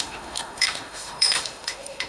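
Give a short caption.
Steel spoon scraping and clinking against a ceramic bowl while scooping up ghugni, in three bursts of sharp clinks with quieter stretches between.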